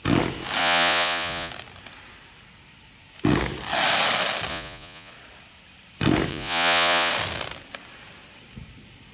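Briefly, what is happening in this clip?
A 32-shot consumer fireworks cake firing its shots one after another.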